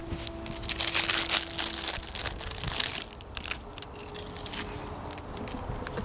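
Foil crisp packet (Doritos) crinkling as it is handled, with a tortilla chip crunched and chewed about three and a half seconds in.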